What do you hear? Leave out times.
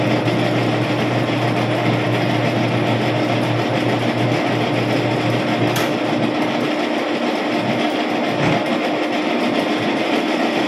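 Metal lathe running steadily, its four-jaw chuck spinning: a constant machine hum with a steady tone.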